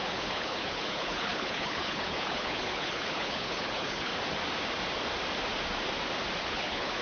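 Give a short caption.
Small waterfall cascading over rocks into a stream: a steady, even rush of falling water.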